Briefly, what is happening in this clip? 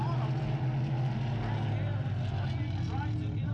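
Dirt-track race cars running laps on the oval, their engines loud and continuous.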